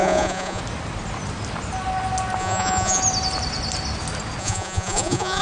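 A voice calling out in drawn-out, sliding tones just at the start and again near the end. About three seconds in there is a quick, high run of descending chirps.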